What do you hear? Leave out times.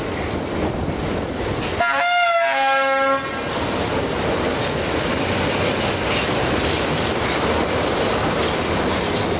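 Electroputere LDE2100 (class 60) Sulzer diesel locomotive pulling into the station with a passenger train, its engine running steadily.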